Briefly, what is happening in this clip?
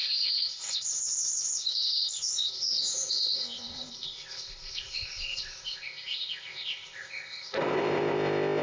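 A songbird singing a fast, varied run of chirps and trills.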